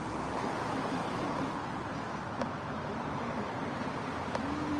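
Steady city street traffic noise from cars passing on a downtown road, with two faint clicks about halfway through and near the end.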